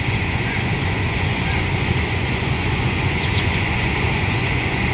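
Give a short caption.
Natural ambience: a steady high insect drone with scattered short bird calls over a low rumble of background noise.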